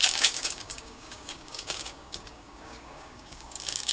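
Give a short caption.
Trading-card pack wrappers (2021 Upper Deck Goodwin Champions packs) being torn open and crinkled by hand, one pack after another.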